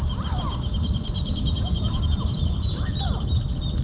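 Birds chirping, with a long, fast, even trill running through, over a steady low rumble of wind on the microphone.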